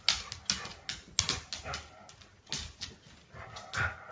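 An irregular run of sharp clicks and taps, several a second, from a big dog's claws and paws hitting a wooden floor as it plays roughly with a kitten.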